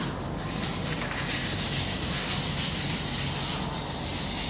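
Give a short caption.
A stick scraping around inside a small plastic cup of runny plaster mix, working it out into a rubber mould.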